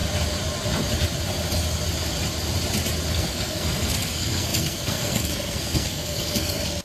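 Kiddie-ride train cars rolling along their track: a loud, steady rumble of wheels and motor with a faint steady whine. It cuts off suddenly near the end.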